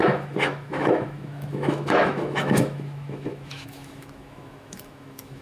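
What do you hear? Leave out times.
Hands handling a Toyan four-stroke model engine and its small metal parts: a cluster of clicks and knocks.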